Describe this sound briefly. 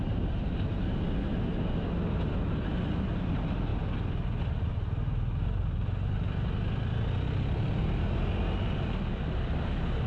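Steady motor-vehicle drone: engine and road noise that stays low and even throughout.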